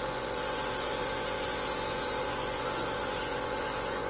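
Airbrush spraying paint, a steady hiss of air with a steady hum under it; the hiss stops shortly before the end.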